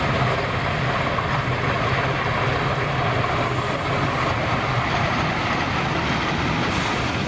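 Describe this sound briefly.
DB Class V 65 diesel locomotive running under power as it approaches and passes, hauling a train of vintage passenger coaches.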